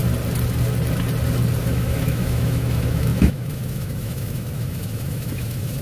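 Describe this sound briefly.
Steady whir of a small motor, with a clear high hum through the first part.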